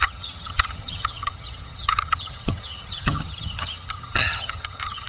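Short, repeated bird calls over a steady low rumble, with a few sharp knocks scattered through.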